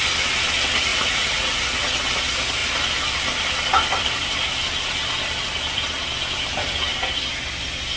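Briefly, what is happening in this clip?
Pan juices sizzling in a hot frying pan, a steady hiss that slowly fades.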